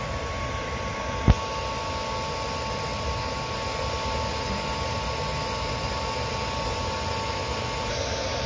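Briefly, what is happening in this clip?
Handheld hair dryer switching on: its motor spins up with a rising whine that settles into a steady tone over the rush of air.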